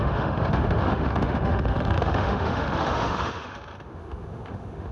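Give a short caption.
Loud wind noise on the microphone, a steady rushing and buffeting.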